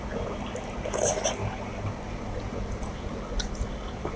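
Close-up eating sounds: wet chewing of rice and chicken curry eaten by hand, with a louder wet mouth sound about a second in. A few short clicks follow later as fingers mix food on a steel plate.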